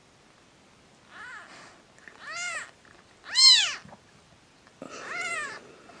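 Newborn kitten mewing four times, each a short high cry that rises and falls in pitch; the third is the loudest.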